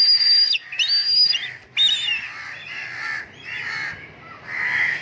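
Black kite calling with high, thin whistles: two long held whistles that each drop at the end, then shorter falling ones. Crows caw in the background, louder near the end.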